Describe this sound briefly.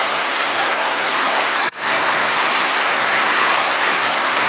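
Mountain stream rushing over rocks, a steady roar of water.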